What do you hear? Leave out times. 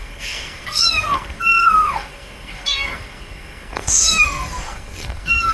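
Young kittens meowing again and again, calling for their mother.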